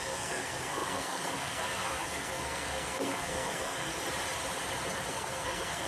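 Potato fries deep-frying in hot oil: a steady sizzling hiss. A metal slotted spoon gives one light click against the wok about three seconds in.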